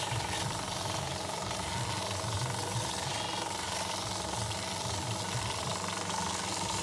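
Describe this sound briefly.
Ferm bench belt sander running steadily, its motor humming under the hiss of a wooden box being sanded against the moving abrasive belt.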